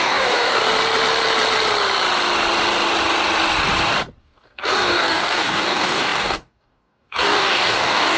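Parkside 20 V cordless reciprocating saw cutting through a tree branch, running in three stretches with two short stops, its motor pitch sinking each time as the blade bites into the wood and the saw slows under the load.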